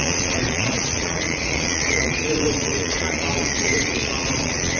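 Electric slot cars racing around the track: the high whine of their small electric motors rises and falls over and over as the cars lap.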